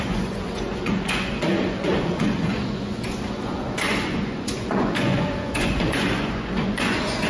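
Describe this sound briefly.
Aluminium extrusion frame and metal rails being handled and set in place, giving a string of irregular metal knocks and clatters, about a dozen in all.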